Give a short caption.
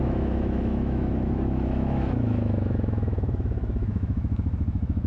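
ATV engine running steadily while riding along a dirt trail.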